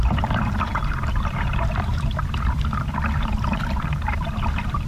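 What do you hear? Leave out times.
Kayak paddling: the paddle blades dip and splash in the creek with dripping and small watery ticks over a steady low rumble.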